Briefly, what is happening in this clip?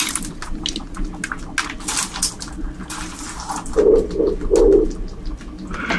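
Water poured onto dry ice in a glass dish, bubbling and gurgling as the dry ice turns to fog, with many small crackles and pops throughout.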